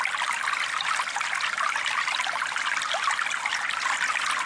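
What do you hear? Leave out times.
Gentle stream flowing, a steady trickling of water made up of many small splashes.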